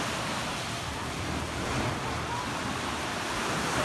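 Steady wash of sea waves on a sandy beach.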